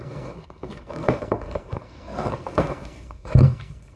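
Cardboard product boxes being handled and shifted inside a large pallet box: about three dull thuds, the last the loudest, over light rustling.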